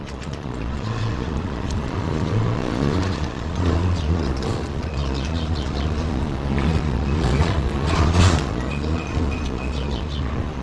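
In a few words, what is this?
vehicle engine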